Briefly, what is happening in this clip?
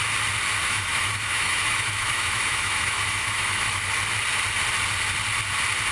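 Steady road and engine noise of a vehicle cruising at highway speed, a constant low hum under a hiss with no change in pace.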